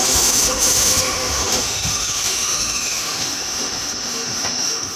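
Steady mechanical whirring of a machine running, with several steady hums under a high whine and a few light clicks. Faint tones fall in pitch through the middle, the sound eases off a little, and it cuts off abruptly near the end.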